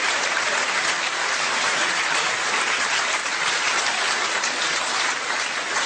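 Audience applauding: many hands clapping at once in a dense, even applause.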